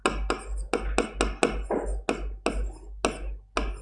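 Marker pen writing on a board: a quick run of short tapping and scratching strokes, about four a second.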